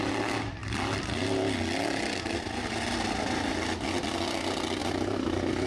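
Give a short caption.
Mud racing truck engine running hard under throttle, its pitch rising and falling as it revs.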